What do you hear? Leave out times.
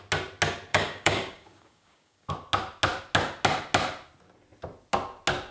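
Claw hammer tapping nails through a wooden router jig into the edge of a wooden door, tacking the jig in place.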